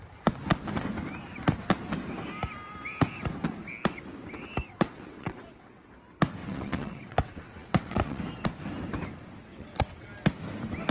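Aerial fireworks going off in an irregular string of sharp bangs, several close together at times and a short lull about five and a half seconds in, with crowd voices between the bangs.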